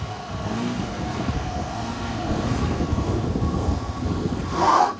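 Toyota Corolla's engine revving hard and steadily as the car strains on a rough rocky slope, with a short, louder burst near the end.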